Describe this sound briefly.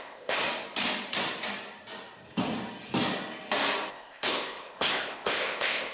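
Swords striking round metal shields in Kalaripayattu sword-and-shield sparring.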